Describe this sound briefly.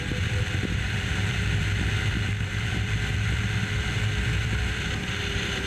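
Sport motorcycle engine running at a steady speed, a loud, even drone with no change in pitch.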